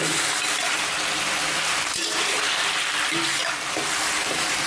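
Pork ribs and pork belly stir-frying in a large cast-iron wok with oil and caramelised sugar: a steady sizzle, with the metal ladle scraping and clinking against the wok a few times as the meat is tossed.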